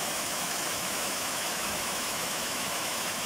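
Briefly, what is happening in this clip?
Garden waterfall pouring steadily down a stepped cascade of stacked stone rocks and splashing into a pond below.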